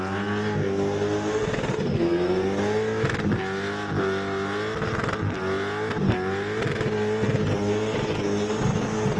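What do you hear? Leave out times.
Supercharged Holden Commodore's engine revving hard through a burnout while the rear tyres spin.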